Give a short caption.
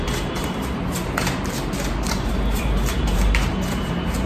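A tarot deck being shuffled by hand: cards slipping and tapping against each other in a steady run of soft clicks.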